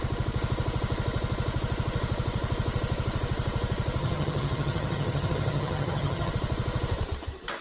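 Motorcycle engine idling close by with a steady, rapid, even pulse, then switched off near the end.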